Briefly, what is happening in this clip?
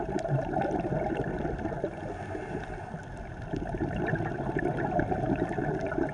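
A scuba diver breathing underwater through a regulator, heard through the camera housing.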